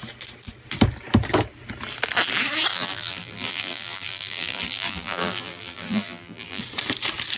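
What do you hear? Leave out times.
Headphone retail box and its packaging being handled and opened: scattered taps, clicks and scrapes.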